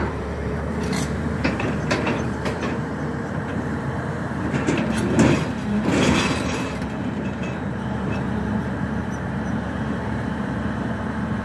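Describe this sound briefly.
SANY crawler excavator's diesel engine running steadily as the machine works its boom and bucket, with a few clanks and knocks.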